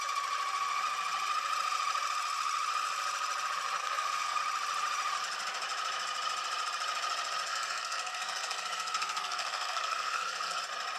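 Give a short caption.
Milling machine spindle driving a boring head that cuts the 2-inch low-pressure cylinder bore of a model traction engine's cylinder-block casting: a loud, steady rattling machining noise with a high whine.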